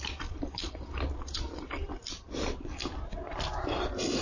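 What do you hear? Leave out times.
Close-miked mouth sounds of eating spicy instant noodles: slurping strands off chopsticks and chewing.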